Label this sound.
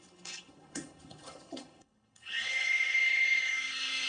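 hair dryer motor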